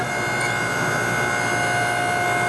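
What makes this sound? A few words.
power hammer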